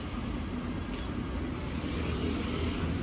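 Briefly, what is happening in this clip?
Motorcycle riding at steady speed on the road: a steady low engine and road rumble with traffic noise.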